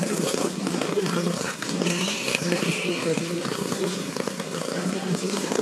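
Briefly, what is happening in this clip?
Domestic grey tabby cat purring steadily while being scratched under the chin, its head right up against the microphone.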